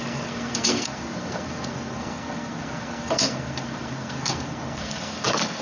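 About five sharp clicks and knocks, spaced irregularly, from kitchen utensils and cookware being handled, over a faint steady hum.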